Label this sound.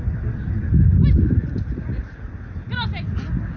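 wind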